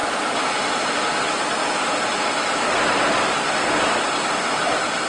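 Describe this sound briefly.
Conventional milling machine running steadily and loud, its spindle turning a friction stir processing tool in an aluminium 5083 plate.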